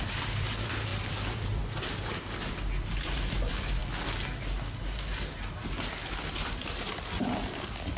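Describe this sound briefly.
Kittens playing in a fabric play tunnel: faint, scattered rustles and crinkles with a few light knocks.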